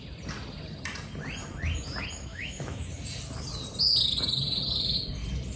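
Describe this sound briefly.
Wild birds calling: a quick run of five short rising notes.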